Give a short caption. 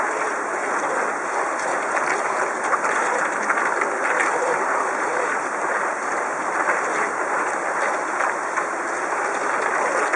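Steady rushing of water pouring over a low river weir.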